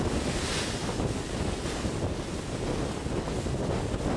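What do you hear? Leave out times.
Wind buffeting the microphone aboard a ship under way, over the steady rush of harbor water.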